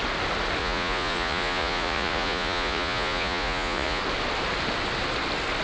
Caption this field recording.
Stream sound, On the river bank